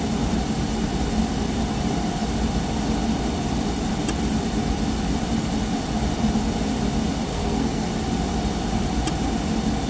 Sound effects > Objects / House appliances
canon pixma print regular
Recording of a Canon Pixma TS3720 all-in-one printer. To get this recording, the microphones were placed inside the edge of the printer. Then we set the printer off. Do not attempt this yourself without an expert assisting you, as I had a printers expert with me when setting this up.
work, ASMR, nostalgia